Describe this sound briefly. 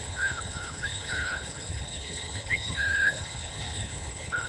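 A bird whistling short clear notes in scattered phrases, each a quick upward slide into a brief held tone, over a low rumble.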